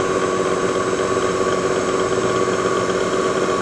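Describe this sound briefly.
Lagun vertical milling machine running steadily, its 1/4-inch end mill cutting a slot through a block of white plastic: an even mechanical hum and whine of several steady tones.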